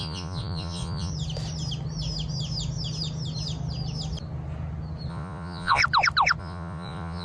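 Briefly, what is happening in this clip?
Baby chicks peeping: a long run of short, high chirps.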